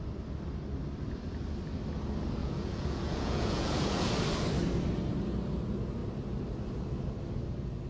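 Highway traffic at the roadside with wind on the microphone; a vehicle passes close, its rush swelling to a peak about three and a half to four and a half seconds in and then fading.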